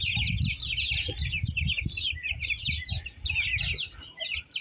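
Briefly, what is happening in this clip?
A flock of chickens foraging: young chicks cheeping almost without pause, with hens clucking now and then and scattered light clicks of pecking and scratching.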